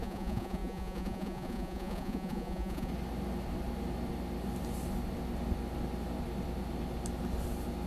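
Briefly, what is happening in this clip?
A steady low machine hum with several steady tones in it, from an unseen source. Now and then, brief faint scratches of a felt-tip marker drawing curved strokes on paper.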